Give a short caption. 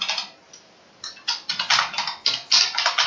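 Typing on a computer keyboard.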